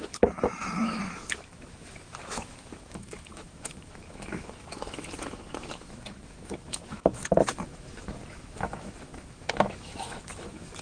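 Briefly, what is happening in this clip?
Close-up eating sounds: men biting and chewing khorkhog, stone-cooked meat torn off the bone by hand, with many small wet clicks and crunches.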